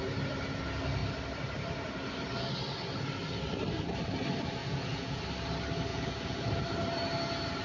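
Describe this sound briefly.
Motor yacht under way: its engine drones steadily with several fixed humming tones, over a constant rush of water from the wake.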